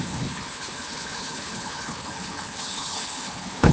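Water rushing steadily through a garden-hose tank rinser wand pushed into an RV water heater's anode port, flushing sediment from the tank, with one sharp knock near the end.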